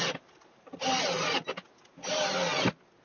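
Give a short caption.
Cordless drill-driver driving screws through a wooden batten into OSB.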